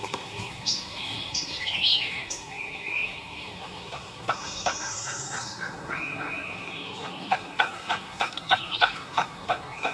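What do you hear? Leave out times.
Eastern wild turkey calling.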